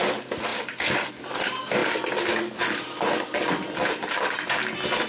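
Caesar salad being tossed in a plastic bowl with salad servers: lettuce leaves and croutons rustling and crunching, with the servers scraping and tapping against the bowl in quick, irregular strokes.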